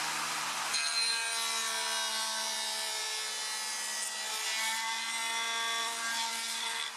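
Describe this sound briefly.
Spindle moulder running.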